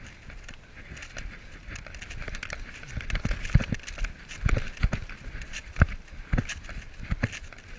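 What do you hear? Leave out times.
Mountain bike riding fast down a leaf-covered dirt trail: tyres rolling over dry leaves and earth and the bike rattling.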